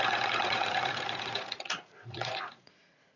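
Electric sewing machine running steadily as it stitches two quilt pieces together, then slowing and stopping about one and a half seconds in. A click follows, then a brief short hum of the motor.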